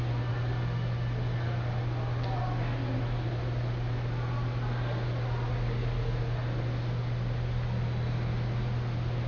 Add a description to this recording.
In the hall, Group of elderly people in the chat, Air conditioning noise, Traffic Sound